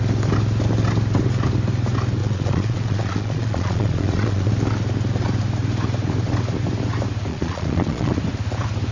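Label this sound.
horse hooves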